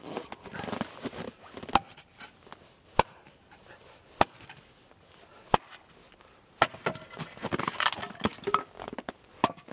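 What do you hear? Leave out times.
Hatchet splitting kindling on a wooden chopping block: repeated sharp chops of the blade into wood at an irregular pace.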